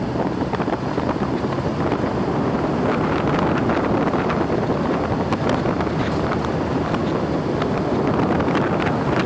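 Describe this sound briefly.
Loud, steady wind rushing over the microphone of a camera mounted outside a car driving at speed, mixed with the car's road and engine noise.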